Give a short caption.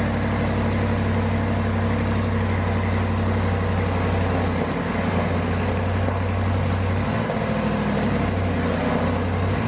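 2022 Audi SQ7's 4.0 TFSI twin-turbo V8 on its stock exhaust, idling steadily.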